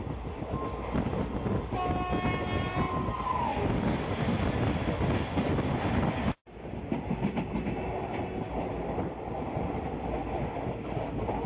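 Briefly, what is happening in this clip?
Indian Railways express train running, heard from a coach window: a steady rumble and rattle of wheels on the track.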